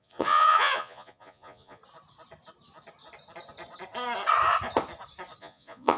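Chickens clucking, with a loud squawking call about half a second in and another call around four and a half seconds in. A fast run of faint high chirps lies between them.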